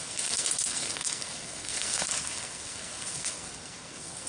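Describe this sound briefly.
Leaves rustling and twigs snapping as someone pushes through dense brush.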